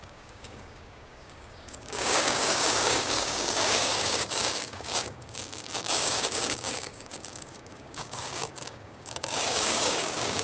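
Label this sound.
tape and stretch wrap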